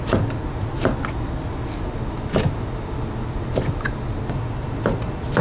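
Kitchen knife striking a cutting board, about six sharp, irregularly spaced chops, the loudest near the end.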